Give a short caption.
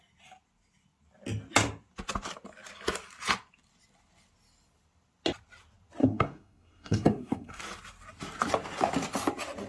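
Product packaging being handled and opened by hand: irregular bursts of rustling and scraping with sharp clicks and knocks, broken by short pauses.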